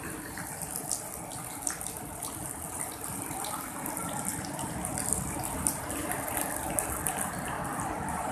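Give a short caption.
Sea waves breaking and washing up a sandy beach: a steady rush of surf.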